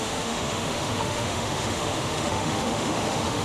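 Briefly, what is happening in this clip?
Thunderstorm at night: a steady, loud wash of heavy rain and wind buffeting the microphone, with a deep rumble underneath.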